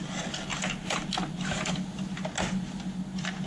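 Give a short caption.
Irregular light clicks, taps and rustles of plastic wire connectors, cable looms and a cassette transport mechanism being handled and fitted into a cassette deck's open chassis, over a steady low hum.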